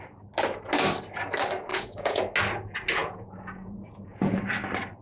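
Sheet-metal heater element cover of a tumble dryer clattering as it is pulled off the back panel and laid down on a wooden workbench: a quick run of sharp metallic knocks, then one more knock about four and a half seconds in.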